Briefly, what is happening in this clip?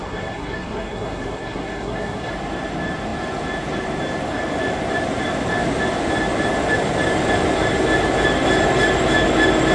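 Diesel freight train passing, getting louder as it approaches.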